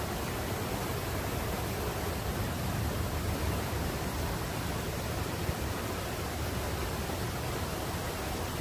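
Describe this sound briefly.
Steady rush of a small waterfall and stream spilling over rocks, an even hiss with no breaks.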